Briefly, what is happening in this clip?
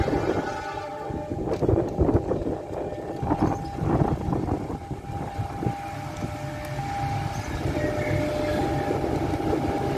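A passenger train of stainless-steel coaches approaches and passes close by at speed. It grows steadily louder into a dense rumble with wheels clattering over the rail joints.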